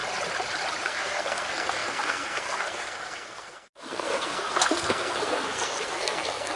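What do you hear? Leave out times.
Shallow stream water running and trickling over a pebble bed.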